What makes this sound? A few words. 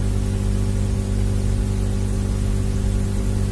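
mains hum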